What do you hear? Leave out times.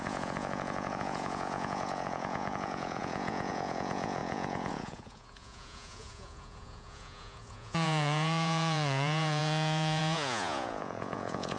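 Top-handle chainsaw cutting oak limbs, held at full throttle in three long runs whose pitch wavers as the chain loads in the wood, dropping back to idle between cuts.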